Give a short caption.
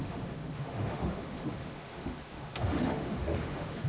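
Sea water rushing and sloshing along a sailboat's hull at 3–4 knots, heard from inside the boat.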